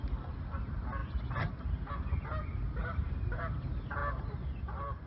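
Geese honking repeatedly, about one call every half second, over a low rumble.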